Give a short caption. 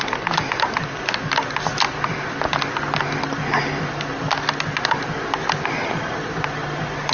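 Irregular sharp clicks and ticks of a plastic DVD case being handled and turned in the hand, over a faint steady hum.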